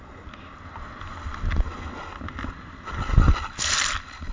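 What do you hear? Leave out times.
Snowboard sliding over snow with wind rushing on the action camera's microphone, a steady rushing noise. There are two hard knocks.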